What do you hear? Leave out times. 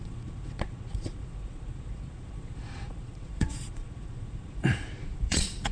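Pliers prying a large steel circlip out of its groove in the aluminium bore of a 2002 Honda Odyssey automatic transmission case.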